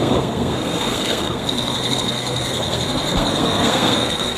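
Sea waves breaking and washing over a rocky shore, with wind on the microphone. A thin, steady high whine runs through it, stronger from about one and a half seconds in.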